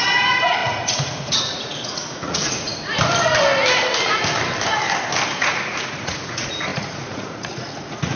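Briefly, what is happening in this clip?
Basketball thumping on a hardwood gym floor again and again during live play, with players' voices calling out and echoing in the hall.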